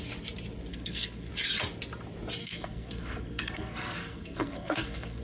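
A few short clacks of metal kitchen tongs and the pulled-out air fryer basket being handled, over a steady low hum.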